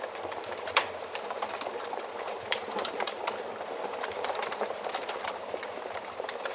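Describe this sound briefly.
Wood fire in a fireplace crackling.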